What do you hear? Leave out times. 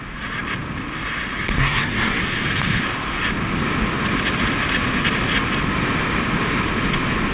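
Bicycle riding with wind rushing over a GoPro's microphone and tyre noise.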